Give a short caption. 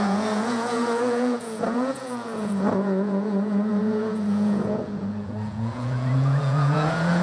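Group A 2-litre class race car's engine revving hard, its note climbing and dropping again and again as it accelerates, brakes and shifts through a cone slalom.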